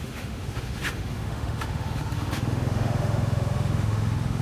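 A motor vehicle's engine running steadily, growing louder about two and a half seconds in, with a few sharp clicks in the first half.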